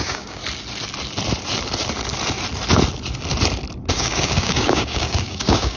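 Thin tissue paper crinkling and rustling as it is unfolded by hand, with irregular crackles and a short break about three and a half seconds in.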